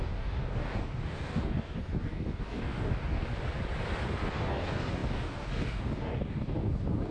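Steady wind noise on the microphone over sea waves washing against the rocks.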